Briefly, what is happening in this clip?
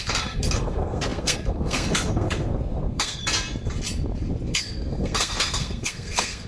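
Hammer blows and metallic clanks from greenhouse truss parts being assembled, an irregular series of sharp strikes, some ringing briefly, over a steady low rumble.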